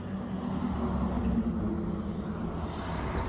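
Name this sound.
truck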